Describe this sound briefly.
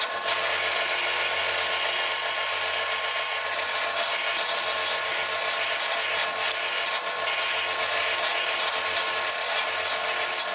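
Drill press motor running steadily while a 1/4-inch Forstner bit bores shallow holes into a hickory block.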